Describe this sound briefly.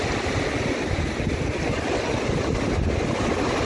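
Small surf waves breaking and washing up onto a sandy beach.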